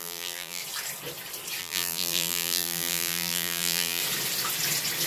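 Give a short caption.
Bathroom sink faucet running, with hands being washed under the stream.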